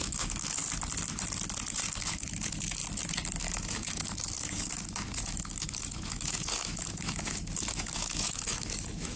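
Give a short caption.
Plastic snack-cake wrapper crinkling and crackling continuously as it is handled and pulled open along its crimped seal.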